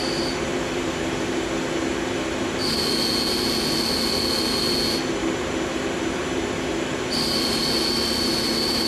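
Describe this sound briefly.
Milling cutter in a CNC lathe's live-tool holder cutting a hardened 60 HRC steel pin, over the machine's steady hum. A high-pitched squeal comes and goes with the cutter's passes.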